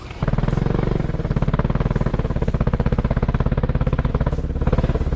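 Dirt bike engine running at a steady idle with an even, fast firing pulse. It comes in abruptly about half a second in.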